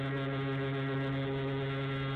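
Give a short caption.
Electric RC speedboat motor whining steadily at full speed, heard on board.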